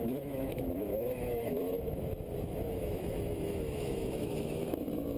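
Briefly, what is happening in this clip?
Motocross bike engine heard from the rider's own bike while racing, its pitch climbing and falling back again and again as the throttle is opened and closed through the corners and straights, over a steady low rumble.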